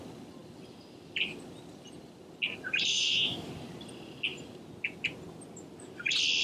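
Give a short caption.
Wild birds calling.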